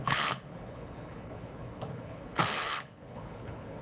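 Cordless power screwdriver run in two short bursts about two seconds apart, tightening the screws of a generator controller's sheet-metal cover.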